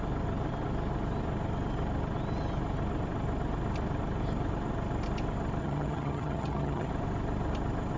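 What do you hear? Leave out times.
John Deere 7250R tractor's six-cylinder diesel running steadily under load while pulling a Claas Rollant 375 RC round baler through a hay windrow, the baler's pickup and chamber working along with it.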